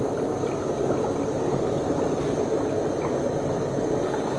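Ghee made from cream bubbling and crackling steadily in an aluminium pot, the hot fat frothing as the last milk residue, now granular, cooks down and the ghee nears done.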